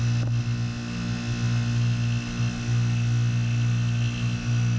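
Hermetic refrigerant compressor of a WaterFurnace geothermal heat pump running with a steady hum, with one brief click about half a second in.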